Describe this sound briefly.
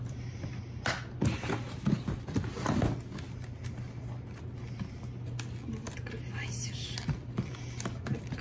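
A cardboard gift box being handled and turned over on a wooden floor.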